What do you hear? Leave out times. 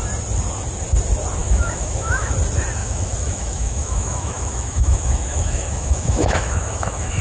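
Outdoor ambience: wind rumbling on the microphone in gusts.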